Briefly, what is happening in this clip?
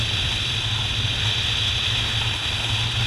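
Motorcycle engine running steadily at cruising speed, with road and wind rush, heard from the bike itself.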